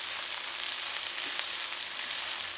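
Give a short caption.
Diced guanciale and pancetta sizzling steadily as the fat renders in an enamelled cast-iron pan.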